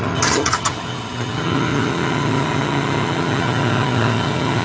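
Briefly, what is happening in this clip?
Vibratory capsule-counting machine running with a steady buzzing hum, capsules rattling along its grooved stainless-steel feed channels.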